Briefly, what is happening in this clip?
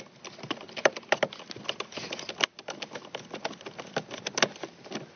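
Ratcheting hand driver with an 8mm socket clicking rapidly and irregularly as it backs out a bolt holding the lower dash panel, with some metal-on-metal rattle from the socket.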